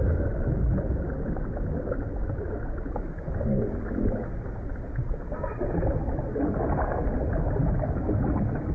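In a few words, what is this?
wind and water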